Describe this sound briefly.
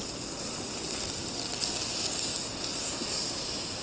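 Beef sizzling and spitting on a hot grill, a dense crackling hiss.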